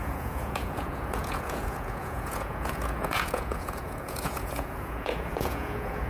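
Handling of the earbuds' cardboard box and plastic tray: a handful of short, sharp taps and clicks, the loudest about three seconds in and two more close together near the end, over a steady low background hum.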